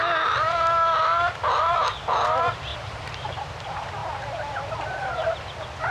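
Live chickens squawking as they are held upside down by their legs: a long, loud, wavering squawk at the start, two more loud squawks about one and a half seconds in, then softer scattered clucks and a short squawk near the end.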